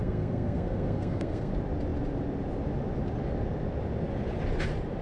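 Lorry's diesel engine running at low speed, heard from inside the cab as a steady low hum.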